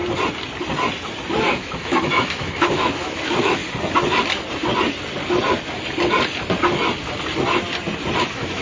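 Old 18 HP stationary diesel engine running with a slow, rhythmic exhaust beat, about two to three pulses a second.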